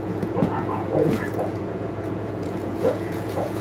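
Dogs barking: a few short, scattered barks, fainter than the talking around them.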